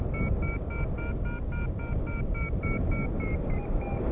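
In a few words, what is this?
variometer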